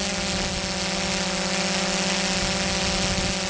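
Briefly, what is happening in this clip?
Steady low drone with overtones, wavering slightly in pitch now and then, picked up aboard a mini rocket as it comes down over the field.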